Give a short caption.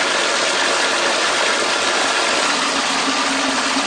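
Food processor motor running steadily while puréeing cooked cauliflower into a creamy sauce.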